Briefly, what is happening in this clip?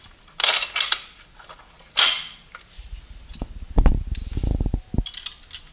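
Steel stand parts being handled as an M14 bolt is pushed through the bracket and a nut is fitted: a string of sharp metallic clicks and clinks.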